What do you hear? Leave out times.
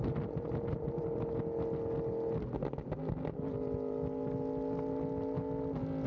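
Yamaha R1M's crossplane inline-four running through an SC Project exhaust, heard from on board while riding. The engine note holds steady, drops in pitch several times as the gears change.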